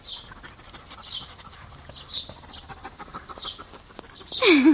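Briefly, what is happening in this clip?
Dogs panting softly during play.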